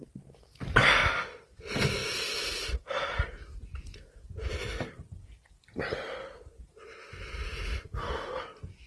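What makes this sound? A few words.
breathing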